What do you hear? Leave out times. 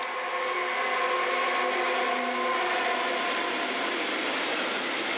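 Class 185 electric locomotive hauling a container freight train passing through at speed.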